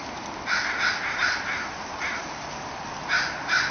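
Harsh bird calls outdoors. There are three in quick succession about a second in, a fainter one a second later, and two more near the end.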